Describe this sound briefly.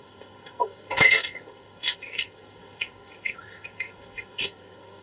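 Irregular metallic clicks and clinks of small gearbox parts and hand tools being handled.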